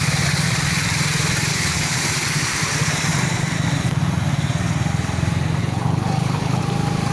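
Motorcycle engine running steadily while riding through floodwater, with a constant rush of splashing water. The hiss of water eases about halfway through.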